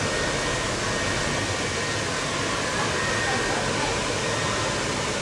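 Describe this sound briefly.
Electric inflation blower running steadily inside an inflatable photo booth: a dense, even rush of air with a faint steady whine.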